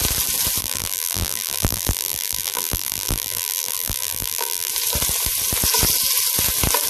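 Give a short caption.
Sliced onion sizzling in hot olive oil in a stainless steel pot: a steady frying hiss, with frequent clicks and knocks of a wooden spatula against the pot as the onion is stirred.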